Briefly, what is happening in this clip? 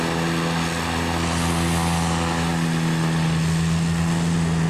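Cape Air Cessna 402C's twin piston engines running on the runway.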